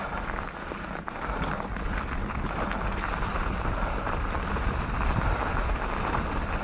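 Mountain bike tyres rolling over loose, pebbly trail ground: a steady gritty crackle with small knocks and rattles, getting louder about three seconds in.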